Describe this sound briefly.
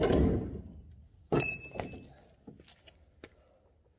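Tool work on a golf cart's metal frame.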